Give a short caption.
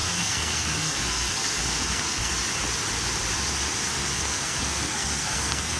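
Steady rushing of a waterfall and river rapids cascading over rocks.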